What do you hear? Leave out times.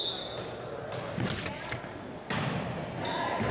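Volleyball being played in a school gymnasium: the ball is struck several times with sharp slaps and thuds, among shouts and cheers from players and spectators.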